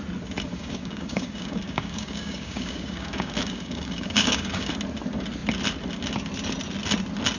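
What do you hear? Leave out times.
Shopping cart rolling on a hard store floor: a steady rumble from its wheels.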